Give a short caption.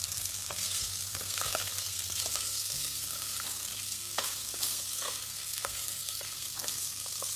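Diced bacon sizzling in sunflower oil in a stainless steel pot over gentle heat, stirred with a wooden spatula.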